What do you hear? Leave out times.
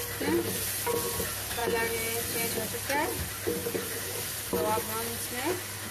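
Ground onion, garlic and tomato paste frying in oil in an aluminium pot, sizzling while it is stirred and scraped with a spatula.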